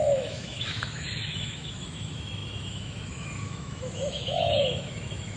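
A dove cooing twice, about four seconds apart, each call a short low note followed by a longer arched one, with other small birds chirping faintly higher up.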